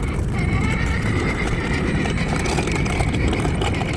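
Radio-controlled trail truck driving over rough asphalt while towing a small trailer: its electric motor and gears whine steadily over the rolling noise of the tyres and trailer wheels on the gritty surface.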